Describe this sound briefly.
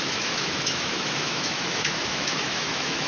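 Severe hailstorm: hail and rain pelting down in a dense, steady hiss, with scattered sharp clicks of hailstones striking hard surfaces.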